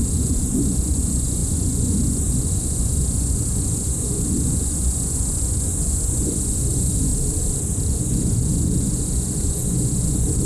route col du Chat, Bourdeau, France - Tutti insectes
Dans la première épingle de la route du col du Chat à Bourdeau, insectes dans le talus et les arbres au crépuscule, avion, quelques véhicules. Enregistreur Tascam DAP1 DAT, extrait d'un CDR gravé en 2006.